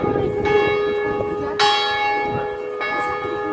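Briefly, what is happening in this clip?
Liverpool Metropolitan Cathedral's tower bells ringing, several bells of different pitch struck one after another in a steady, quick rhythm, each stroke ringing on into the next.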